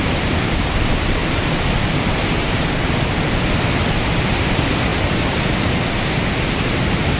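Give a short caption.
Ocean surf and wind: a steady, even wash of noise with no single wave standing out.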